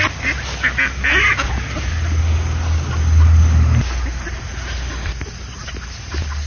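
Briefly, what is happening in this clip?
Poultry calling.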